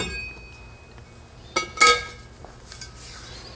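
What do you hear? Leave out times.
Steel brake drum being pulled off the rear hub with scraping clicks.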